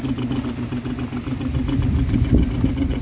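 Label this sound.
diesel engine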